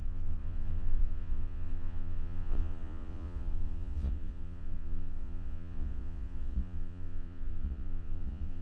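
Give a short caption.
City street ambience: a steady low rumble of road traffic going by.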